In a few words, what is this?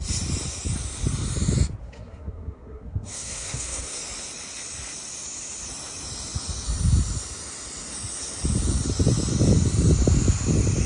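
spray can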